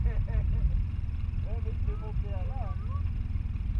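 Polaris RZR side-by-side's engine idling at a standstill, a steady low rumble, while the machine waits for river water to drain out of it.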